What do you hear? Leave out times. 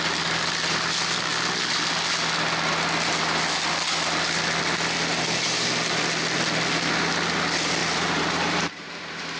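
TYM T474 tractor's diesel engine running steadily under load while the front-mounted Hardee Brush Tiger hydraulic rotary cutter chops through brush and undergrowth, a dense mechanical din over a steady engine hum.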